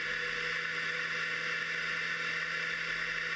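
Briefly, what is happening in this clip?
Fairchild J44 turbojet engine running.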